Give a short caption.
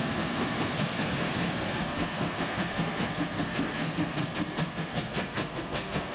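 ÖBB class 638 steam tank locomotive 638.1301 rolling past at low speed.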